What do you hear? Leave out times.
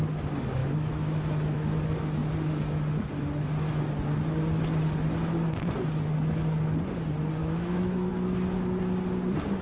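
Jet ski engine running under way, its pitch dropping and climbing back several times as the throttle is eased and opened again, with wind on the microphone.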